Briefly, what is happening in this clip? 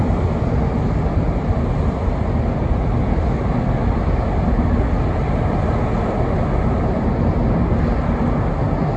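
Ro-ro passenger ferry Ben-my-Chree passing close by under way: a steady low rumble of the ship's engines and moving water, with some wind on the microphone.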